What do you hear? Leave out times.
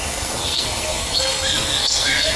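Several small birds singing and chirping, with short whistles and quick trills overlapping throughout, over a steady low background noise.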